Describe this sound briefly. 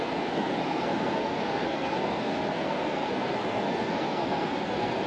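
The Mastallone, an Alpine mountain river, rushing steadily: an even, unbroken rush of flowing water, fullest in its lower and middle range.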